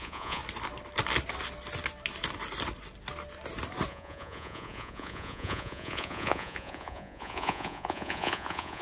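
Brown kraft packing paper and white tissue paper being crumpled and pulled apart by hand, in irregular rustling and crinkling with a sharper crackle about a second in.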